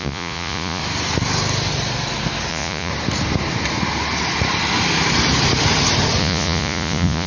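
Small motorbike engines and tyre noise on the road, the loudest a motorbike pulling a passenger trailer (tuk-tuk) that passes close by about five and a half seconds in.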